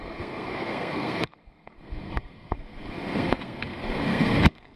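Rushing, splashing water close to the microphone around an inner tube on a water-park ride under falling water. The sound swells, drops away suddenly twice and carries a few sharp knocks.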